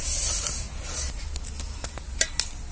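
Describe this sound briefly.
Hands mixing a dry sattu stuffing with chopped onion and herbs in a steel bowl.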